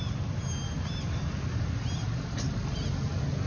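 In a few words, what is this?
outdoor ambience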